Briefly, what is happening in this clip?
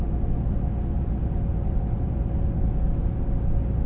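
Cabin sound of a MAN Lion's City A20 NL low-floor city bus under way: a steady drone from its diesel engine over a low rumble of road and tyre noise.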